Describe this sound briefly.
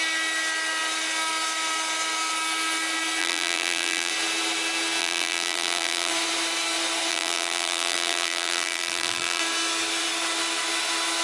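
Electric router mounted upside down in a stand, running with a steady high whine while a wooden strip is fed along its fence and its edge is cut, the wood hissing against the bit.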